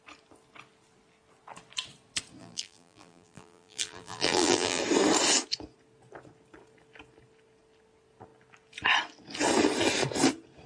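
Close-miked eating of spiced sheep's-head meat: small wet chewing and mouth clicks throughout, with two long, loud sucking slurps, one about four seconds in and one about nine seconds in, as meat is sucked off the fingers and bone.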